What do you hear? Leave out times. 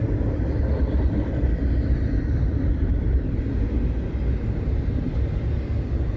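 Double-stack intermodal container well cars of a long freight train rolling past on the main track: a steady, continuous low rumble of steel wheels on rail.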